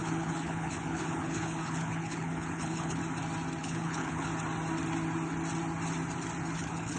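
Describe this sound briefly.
Tractor engine and its mounted two-row corn silage harvester running steadily, cutting and chopping standing maize and blowing the chopped silage up the discharge spout: a loud, even mechanical hum over dense noise.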